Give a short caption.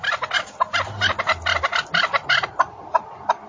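Young chukar partridge calling.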